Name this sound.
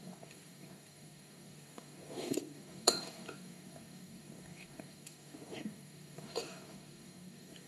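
spoon and bowl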